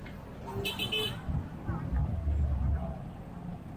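A vehicle horn toots twice in quick succession about a second in, over traffic noise and background voices. A heavy low rumble follows, loudest from about one and a half to three seconds in.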